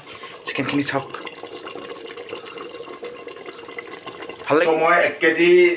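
Metal ladle stirring and scraping food in an aluminium pressure cooker, over a steady hiss, followed by a man's voice near the end.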